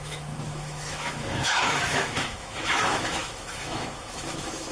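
Pages of a paperback picture book being opened and turned, with two short rustling sweeps about two and three seconds in. A low steady hum runs underneath for the first second and a half, then stops.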